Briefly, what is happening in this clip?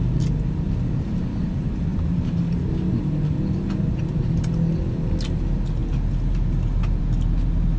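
A car engine idles with a steady low hum, heard from inside the cabin. Scattered faint clicks of eating and of a paper burger box being handled sound over it.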